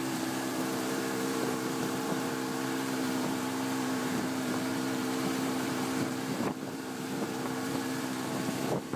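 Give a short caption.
Motorboat engine running steadily at cruising speed.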